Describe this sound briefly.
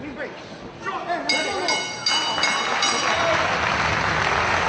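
Cageside crowd in a gym hall shouting and yelling, many voices overlapping through an MMA bout.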